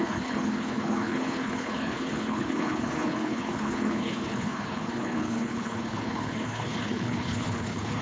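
Cotton candy machine running with a steady mechanical hum as its spinning head throws out sugar floss. The hum shifts lower about six and a half seconds in.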